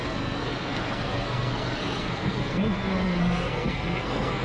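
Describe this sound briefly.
OCA laminating machine's bubble-remover chamber running its pressure cycle to clear bubbles from a laminated phone screen, giving a steady noisy hum.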